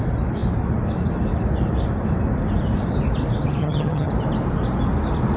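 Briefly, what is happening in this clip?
Small birds chirping, with many short high chirps scattered throughout, over a steady low background hum.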